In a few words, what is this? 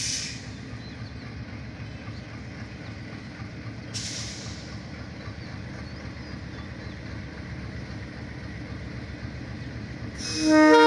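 train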